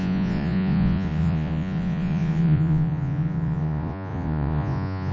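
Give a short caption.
Hyundai Genesis Coupe 2.0T's turbocharged four-cylinder engine, breathing through a newly fitted K&N cold air intake, pulling under acceleration.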